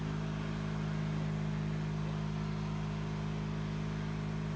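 Small engine of a hydraulic rescue-tool power unit running steadily at constant speed, a loud even drone.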